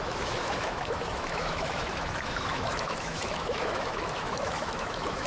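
A small creek's water running steadily, with scattered brief gurgles.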